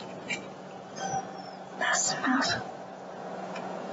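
Two short hisses from a pump-spray bottle of fragrance mist being sprayed, one right after the other about two seconds in.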